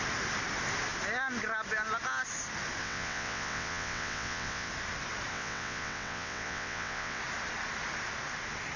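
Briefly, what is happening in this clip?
Typhoon wind and heavy rain: a loud, steady rush of wind-driven rain that holds constant throughout.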